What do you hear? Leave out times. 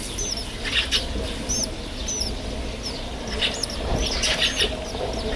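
Sparrows chirping in a nest box during a feeding: short, high-pitched cheeps repeated throughout, crowding into quick flurries several times.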